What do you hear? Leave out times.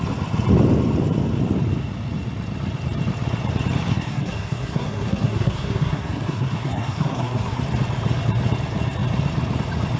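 Motorcycle engine running at low speed.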